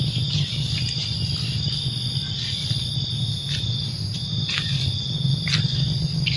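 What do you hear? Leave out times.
Night insects, crickets, chirping steadily: a continuous high trill with a pulsing, even higher trill above it, over a low steady hum. A few short sharp clicks are scattered through.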